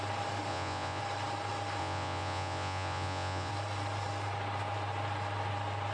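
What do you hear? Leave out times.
Harrison L5 metal-turning lathe running at a steady speed with a constant whine and a low hum.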